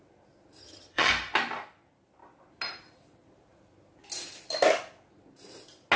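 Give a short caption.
Small glass jars clinking against each other and knocking on a tabletop as they are picked up and set down.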